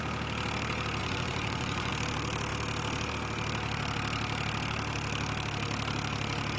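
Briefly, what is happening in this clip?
Powertrac Euro 50 tractor's diesel engine running steadily as the tractor drives along.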